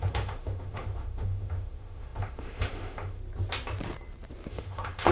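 Light handling sounds of a small metal mounting plate and screws being held and shifted by hand against a drywall: scattered small taps, scrapes and rubs, over a low steady hum.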